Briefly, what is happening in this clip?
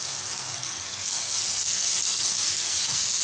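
Nei appam batter (rice flour and jaggery) poured from a ladle into hot oil in a kadai, sizzling as it fries.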